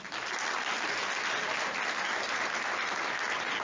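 Small audience applauding, starting suddenly and then holding steady as a dense patter of claps.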